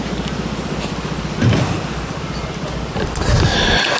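A small engine running steadily in the distance, a low, evenly pulsing rumble, with a light hiss over it.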